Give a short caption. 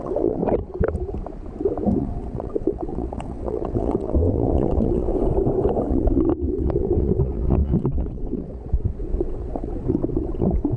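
Water moving and gurgling, heard underwater: a continuous muffled churning with scattered sharp clicks.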